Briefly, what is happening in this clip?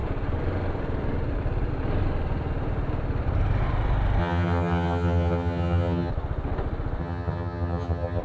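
TVS Apache RR310 motorcycle's single-cylinder engine running while the bike is ridden slowly through a street, a steady rumble with road noise.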